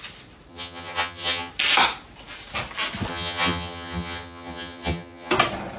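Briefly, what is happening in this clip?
Bike parts being handled in their packaging: rustling foam and plastic wrap, light knocks and footsteps.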